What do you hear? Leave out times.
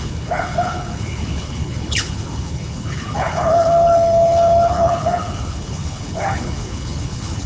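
An animal calling: a few short calls.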